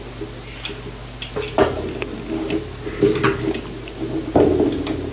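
Light, scattered clicks and taps from handling a plastic push-button control station while a wire is fitted into one of its terminals.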